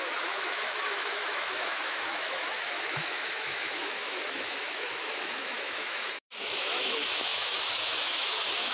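Waterfall rushing steadily down a sloping rock face. The sound breaks off for an instant about two-thirds of the way through, then resumes.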